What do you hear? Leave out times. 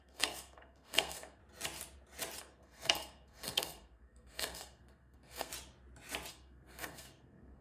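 Kitchen knife slicing a carrot into half-moons on a bamboo cutting board. A few uneven cuts come first.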